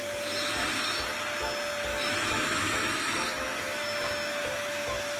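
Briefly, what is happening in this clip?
Canister vacuum cleaner running steadily, its hose nozzle worked over a cat's fur.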